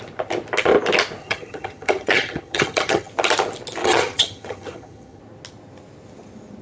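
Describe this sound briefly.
Clear plastic packaging crackling and snapping as an action figure is worked and popped out of its tray.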